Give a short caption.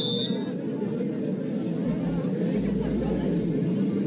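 Beach arena crowd from the match broadcast: a steady babble of many spectators' voices.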